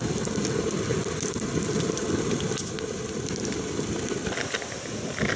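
Campfire of twigs and dry grass burning, crackling with scattered sharp pops over a steady low rush.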